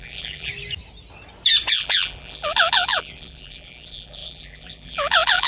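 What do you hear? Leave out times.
Indian ringneck parakeets giving repeated high-pitched calls in short bursts.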